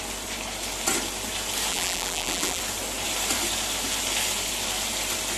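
Boiled taro slices sizzling steadily as they shallow-fry in hot oil in a stainless steel pan. There is one light clink of the steel spatula against the pan about a second in.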